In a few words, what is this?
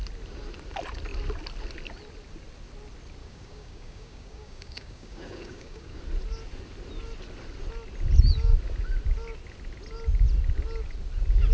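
caller rod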